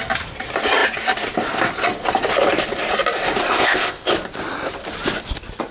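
Hands rummaging in a cardboard product box: cardboard and paper rubbing and scraping, with irregular light knocks and clicks.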